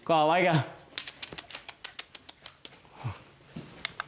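Bats taking flight inside a rock cave: a quick run of sharp, irregular clicks and wing flutters for about a second and a half, thinning out towards the end.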